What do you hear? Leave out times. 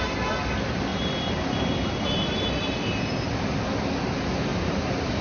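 Road traffic on a waterlogged street: a steady rush of engines and tyres on the wet road.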